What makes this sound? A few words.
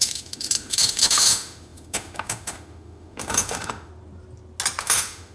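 cutlery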